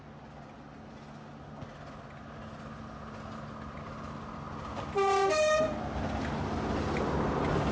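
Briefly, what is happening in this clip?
A diesel locomotive hauling a passenger train approaches and passes.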